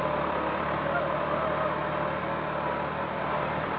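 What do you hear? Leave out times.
Massey Ferguson 375 tractor's four-cylinder diesel engine running steadily under heavy load as it strains to move a trolley full of sugarcane out of soft ground.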